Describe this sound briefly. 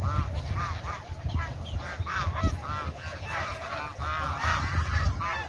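A flock of domestic geese honking: many short calls, repeated and overlapping.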